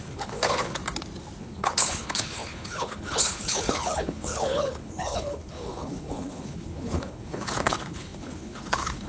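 Puppies whimpering in short wavering high calls, mostly in the middle, amid scrabbling and knocking as they clamber over one another into a plastic tub.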